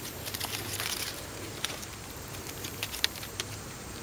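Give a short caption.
Black electrical tape being peeled and unwound from a wrapped leg wound.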